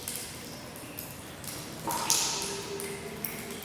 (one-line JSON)
{"title": "Hotel Abandonado, Portugal - Water dripping in hotel abandonado", "date": "2019-04-23 15:21:00", "description": "In a cement room in the basement of the abandoned 'Hotel Monte Palace', water dripping from the ceiling into the puddle on the floor. You can also hear vehicles on the road outside and the distant voices of other people exploring.\nZoom H2n XY mics.", "latitude": "37.84", "longitude": "-25.79", "altitude": "562", "timezone": "GMT+1"}